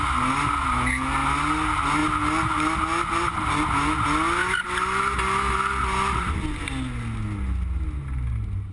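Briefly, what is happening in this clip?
BMW S54B32 3.2-litre straight-six revving hard, its revs rising and falling constantly with the throttle, while the tyres squeal without a break through a long smoky slide.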